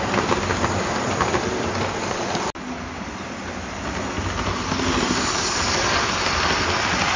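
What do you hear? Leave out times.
Model trains running on a layout's track: a steady rattle of small wheels on rails.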